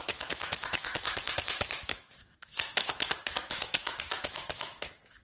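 A deck of fortune-telling cards being shuffled by hand: quick clicking of the cards, about ten a second, in two runs with a short pause about two seconds in, stopping about five seconds in.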